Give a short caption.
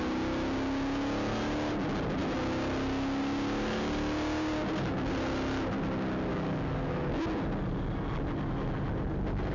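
V8 Supercar's V8 engine heard very loud from inside the cockpit while lapping. Its pitch climbs through each gear and drops at the shifts and when lifting for corners, over and over.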